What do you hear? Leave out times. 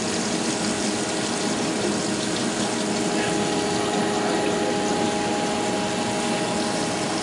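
Wasino Meister V3 CNC surface grinder running its automatic dressing and slot-grinding cycle.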